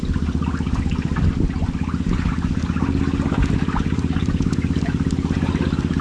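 A small engine running steadily with a low, rapid pulse, its note shifting slightly about three seconds in.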